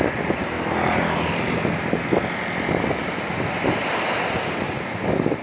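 Small waves breaking and washing up a sandy beach, with wind noise buffeting the microphone.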